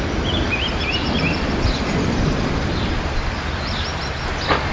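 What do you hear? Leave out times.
Thunder rumbling low and steady from a nearby thunderstorm.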